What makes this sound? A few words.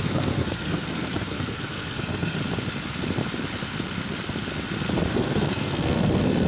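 aircraft engine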